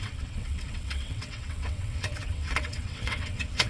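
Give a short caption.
Light, scattered metallic clicks and ticks of a half-inch lock nut being turned by hand onto a conduit fitting inside a sheet-metal disconnect box, over a low steady background rumble.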